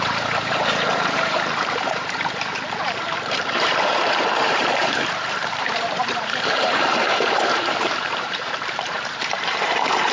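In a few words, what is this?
fish splashing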